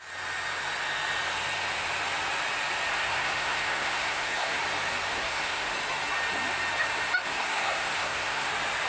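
Hand-held hair dryer blowing steadily, a constant rush of air with a thin high whine from its motor. A brief click or two about six and a half seconds in.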